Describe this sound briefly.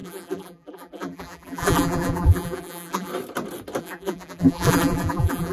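1970 Ski-Doo Olympic's cold two-stroke engine being pull-started with its carburettor primed.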